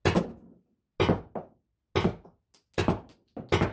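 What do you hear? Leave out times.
PepperBall VKS launcher firing a string of shots, each a sharp crack-and-thunk as the ball strikes the cardboard box target.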